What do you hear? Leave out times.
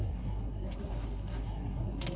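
Steady low rumble inside a car's cabin, with a few faint short clicks scattered through it.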